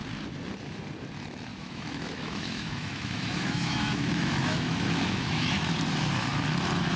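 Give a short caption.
Off-road racing motorcycles, among them a Honda CRF450 four-stroke single, revving hard as they ride past close by one after another.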